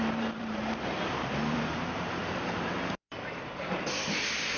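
Street traffic: car engines and tyres with a W-class tram running along the road. The sound drops out for a moment a little after three seconds in, then comes back with a brighter hiss.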